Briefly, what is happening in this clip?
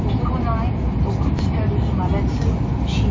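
Steady low rumble of a Hokkaido Shinkansen train running at speed, heard from inside the passenger car, with voices talking faintly underneath.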